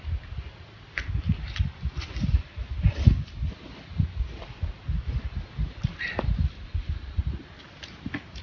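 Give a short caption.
Wooden stakes being pounded into the ground.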